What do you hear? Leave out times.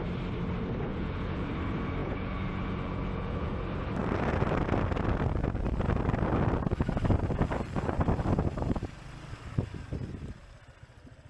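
Motor scooter converted to a petrol-electric hybrid, running along a road with its engine's steady drone.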